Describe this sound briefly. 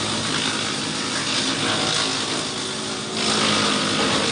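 Tractor-driven Hasatsan DP 700 T wood chipper running under load, shredding branches fed into its hopper, over the steady hum of the tractor engine.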